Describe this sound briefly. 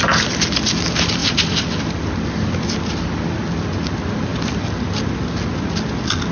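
Light clicks and scrapes of small tools against the small metal parts of a fuel pump being taken apart by hand.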